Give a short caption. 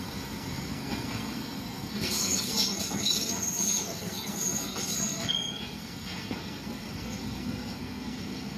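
Demolition excavator at work: a steady low engine rumble with stretches of high metallic squealing and scraping and a few sharp knocks of debris.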